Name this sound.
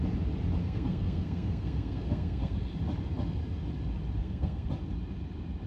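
passenger train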